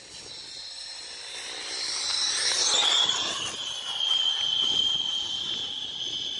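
Radio-controlled F-15 model jet flying low past and landing: a high whine grows louder, drops in pitch as the jet passes about three seconds in, then holds at a steady pitch as the jet rolls along the runway.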